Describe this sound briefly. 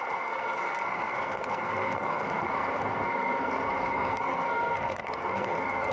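Yamaha Ténéré 700's parallel-twin engine running as the bike rides along a dirt track, its pitch drifting gently up and down with the throttle. A few short knocks come through as the bike rides over the rough ground.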